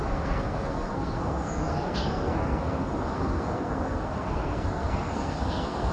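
Steady low outdoor background rumble, with a few faint, short, high bird chirps about two seconds in and again near the end.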